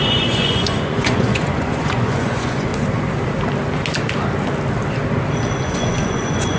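Eating by hand: fingers squishing and mixing rice and meat on a plate, with soft chewing and a few sharp clicks, three in quick succession about four seconds in, over a low steady hum.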